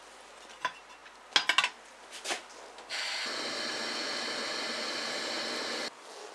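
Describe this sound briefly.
Handheld butane torch lighter burning with a steady jet hiss in three stretches while it heats small rusty steel screws and washers, with sharp clicks and small metal taps between the stretches.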